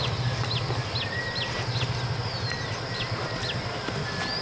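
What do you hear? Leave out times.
Open-field rural ambience: many short, high chirps in quick succession from birds, over a steady high insect buzz and a low hum.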